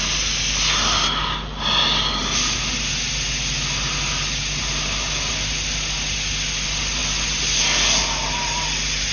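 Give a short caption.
Iwata Custom Micron CM-C airbrush spraying paint: a steady hiss of air and atomised paint, with a few short breaks.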